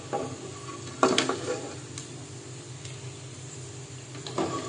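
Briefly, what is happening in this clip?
A stainless mesh strainer and slotted metal skimmer clinking and scraping against a frying pot as fried rice turon are lifted out of the oil, over a light sizzle.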